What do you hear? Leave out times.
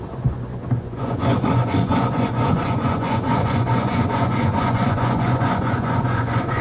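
Wicked Edge 400-grit diamond stone stroked along the steel edge of a Kershaw Skyline knife: a continuous gritty scraping rub.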